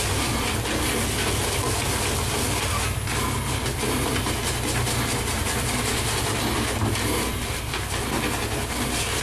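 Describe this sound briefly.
Large Frank Shave shaving brush scrubbing lather over a week's stubble on the face: a soft, continuous bristly rubbing with a fine crackle from the lather.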